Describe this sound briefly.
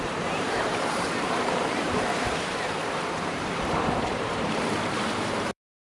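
Sea surf washing over a rocky sandstone shore.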